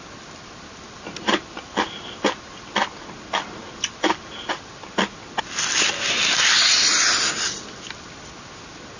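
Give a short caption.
Metal spoon crunching and scraping through granular soda-flavoured shaved ice and lacto ice in a plastic cup. Scattered light clicks come first.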